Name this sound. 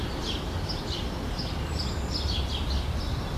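bird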